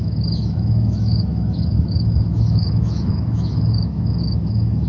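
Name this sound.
cricket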